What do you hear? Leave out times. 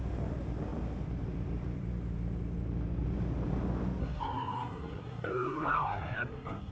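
Escort motorcycle siren: a few short tones and quick sweeps.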